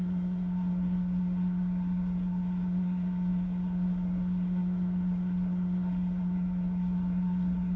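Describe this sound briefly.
Steady electrical hum: one low, unchanging tone with fainter higher tones above it, and no other sound.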